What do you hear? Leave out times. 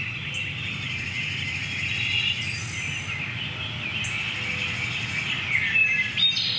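Small songbirds singing and calling: overlapping high chirps, short trills and whistled notes, over a low steady rumble.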